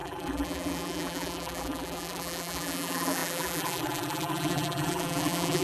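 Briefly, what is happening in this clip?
Four-cylinder carburetted car engine running through four short separate mufflers, one per cylinder, while driving.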